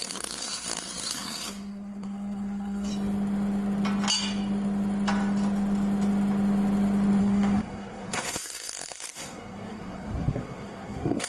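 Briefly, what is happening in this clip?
Metal-cutting power tools, including a portable band saw cutting steel square tubing, run loud and steady through most of the clip.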